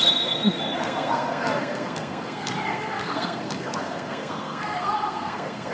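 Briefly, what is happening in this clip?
Volleyball rally in an arena: sharp smacks of the ball being served and hit, several times.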